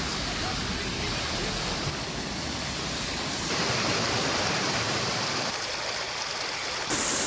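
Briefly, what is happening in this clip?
Floodwater rushing across a paved road and over stones: a steady, loud rushing noise that changes abruptly a few times as the shots cut.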